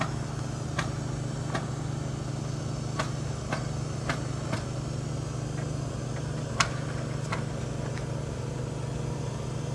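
An engine running steadily at an even hum. About ten short, sharp clicks or taps are scattered over it, the loudest about six and a half seconds in.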